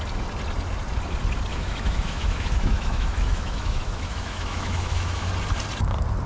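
Water pouring from a plastic watering can into a black plastic water tank being filled as a pond: a steady splashing trickle that breaks off about five and a half seconds in.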